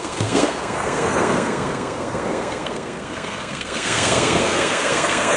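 Small waves lapping and washing up on a sandy beach, with one louder wash rushing in about three and a half seconds in. Wind buffets the microphone.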